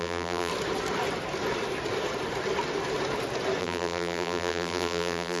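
Steady crowd noise in a domed baseball stadium: the general murmur of thousands of spectators, with no single shout, hit or chant standing out.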